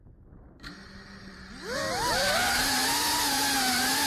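FPV quadcopter's brushless motors arming with a low steady hum about a second in, then spinning up with a rising whine near the two-second mark and holding a loud, steady whine as the drone lifts off.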